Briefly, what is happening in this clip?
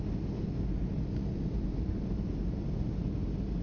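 Steady low rumble inside the cabin of a Boeing 737-300 on descent: its CFM56-3 turbofan engines and airflow, heard from a seat over the wing.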